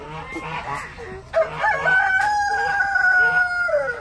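A rooster crowing once, about one and a half seconds in, ending in a long held note that falls away near the end.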